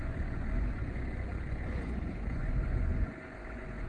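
Telescoping forklift's engine running steadily under load as the boom pushes hay blocks deeper into a dry van trailer. A faint steady whine joins in about two and a half seconds in.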